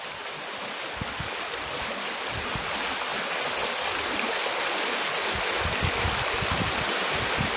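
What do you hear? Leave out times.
Outdoor wind noise.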